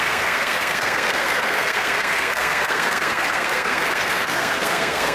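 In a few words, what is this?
audience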